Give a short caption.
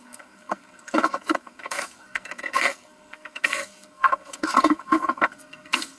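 Scattered clicks, taps and clinks from a Bosch mixer amplifier's metal case being handled and turned on a stone tabletop.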